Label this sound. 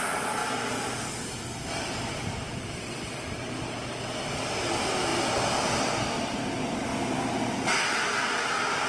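steam locomotive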